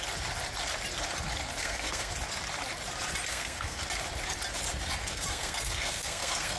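Cavalry horses walking past on gravel, many hooves clopping in an irregular patter of clicks over a steady low rumble.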